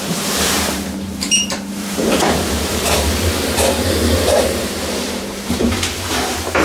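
Elevator's sliding stainless-steel car doors in motion, giving a series of sharp clacks and rattles. A steady hum stops about two seconds in, and a short high beep sounds just before it.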